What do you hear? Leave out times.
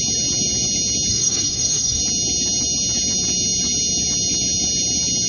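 Television static (snow).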